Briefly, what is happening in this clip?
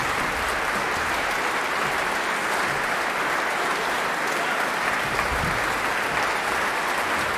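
Concert audience applauding, a dense, steady clapping that holds at the same level throughout.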